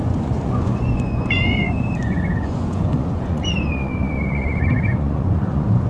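Cat meowing: a short high call, then a longer one that falls in pitch and ends in a warble.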